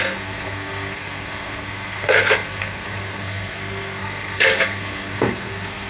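Kitchenware clattering: a spoon and bowl knocking and scraping against glass baking dishes, four short clinks a couple of seconds apart, over a steady low hum.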